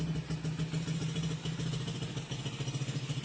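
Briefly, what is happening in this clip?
Neptune 125 underbone motorcycle's engine running through a chrome aftermarket exhaust, holding a steady, fast idle.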